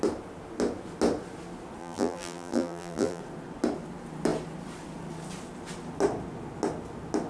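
A marker tip tapping on a whiteboard, one sharp tap on each word in turn, about two taps a second with a short pause partway through.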